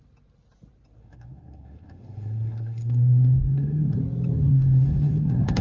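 Dodge Charger SRT's V8 engine heard from inside the cabin, rumbling quietly at low speed, then opening up as the car pulls away: loud, its pitch climbing, dipping once about four and a half seconds in as the transmission shifts up, then climbing again.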